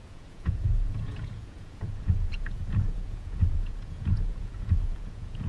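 Pedal-drive kayak being pedalled: a regular low thump with a light click on each stroke, about one and a half strokes a second, over low hull and water noise.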